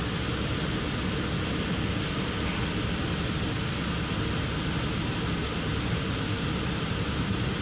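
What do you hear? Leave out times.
Car cabin noise: a steady hiss of engine and road noise.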